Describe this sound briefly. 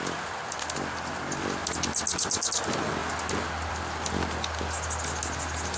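Hummingbirds chattering in short, rapid, very high twittering bursts.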